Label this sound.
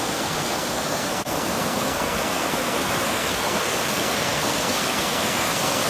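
ocean waves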